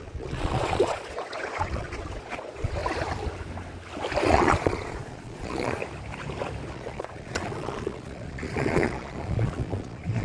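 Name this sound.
waves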